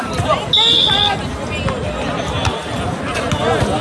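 Spectators talking and calling out around an outdoor volleyball court, with a short high whistle about a second in and a couple of sharp volleyball thuds later on.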